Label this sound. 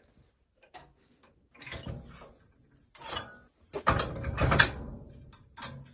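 table saw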